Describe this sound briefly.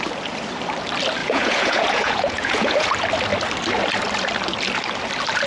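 Choppy lake water lapping and splashing against shoreline rocks, with a steady wash of small waves.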